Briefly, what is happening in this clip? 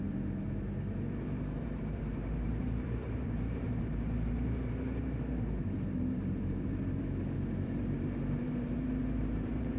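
Scania Omnicity city bus heard from inside its cabin while driving: the engine's tone rises as it pulls, drops at each gear change, and holds steady between, over a constant low road rumble.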